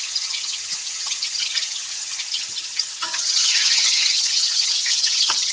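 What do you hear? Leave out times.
Bean sprouts sizzling as they are stir-fried in oil in a wok, with a metal spatula scraping and tapping against the pan.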